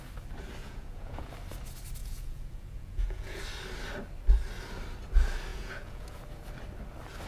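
Hands squeezing, pressing and raking through a heap of loose dyed gym chalk powder: irregular soft crunching and rustling swells, with three dull thumps around the middle.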